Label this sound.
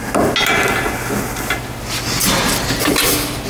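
hand tools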